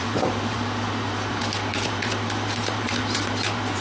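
A deck of tarot cards being shuffled by hand: a run of light, crisp card-on-card flicks, sparse at first and quicker from about halfway through.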